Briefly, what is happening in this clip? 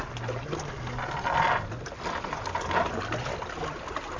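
Sea water washing and trickling among the rocks of a breakwater, a steady wash, with a low hum underneath that moves up and down in pitch in steps.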